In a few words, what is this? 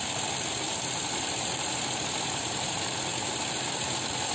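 diesel locomotive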